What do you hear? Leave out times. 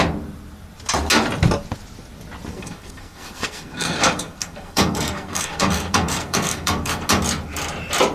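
Clicking and light metal clinks from a hand tool working a fastener inside a washing machine's sheet-metal cabinet.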